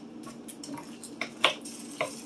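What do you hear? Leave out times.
A utensil tapping and clinking against a pan as a chicken and vegetable stir-fry is stirred, in scattered, irregular taps over a steady low hum.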